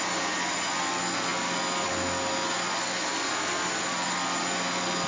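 Dyson DC28 Animal upright vacuum cleaner running steadily on carpet: a loud, even rush of air with a thin high whine on top.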